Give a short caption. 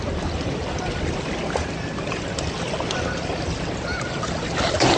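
Wind on the microphone and choppy water lapping, a steady rushing noise.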